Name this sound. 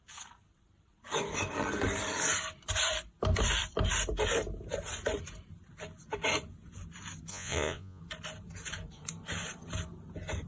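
spatula scraping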